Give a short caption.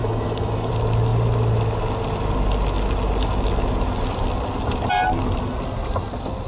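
Steady engine and road noise heard from inside a car on a wet road.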